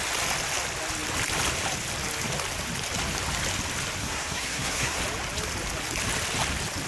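Wind buffeting the microphone over lake water, with waves lapping and a few faint clicks.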